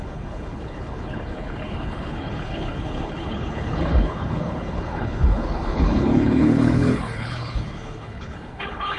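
Street traffic: a vehicle passes close, loudest about six to seven seconds in, and a short car horn toot sounds near the end.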